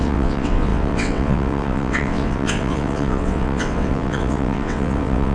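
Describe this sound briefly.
Close-up eating mouth sounds, chewing and sipping a drink from a glass: many irregular sharp wet clicks and smacks over a steady low hum.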